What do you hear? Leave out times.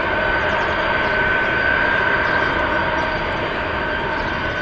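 Boeing 747 freighter's four turbofan engines running at taxi power: a steady rumble with a high whine that drifts slowly lower in pitch.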